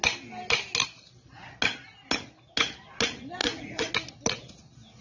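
Hand hammer striking an iron bull shoe on a small stake anvil set in the ground: about a dozen sharp, ringing metallic blows at an uneven pace, stopping shortly before the end.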